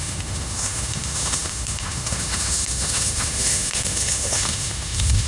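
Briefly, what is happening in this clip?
Chicken frying in a cast iron pan over a campfire: a steady sizzle with scattered pops and crackles, and a few sharp knocks.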